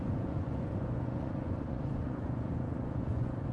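Kawasaki KLR motorcycle's single-cylinder engine running steadily on the move, mixed with wind rumbling on microphones clipped to an open-face helmet's chin strap.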